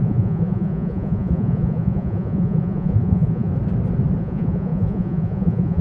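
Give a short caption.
Cabin noise of a Boeing 747-400 landing, heard from a window seat: a steady rush of engine and airflow noise.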